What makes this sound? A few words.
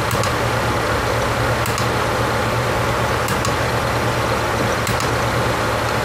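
mouse click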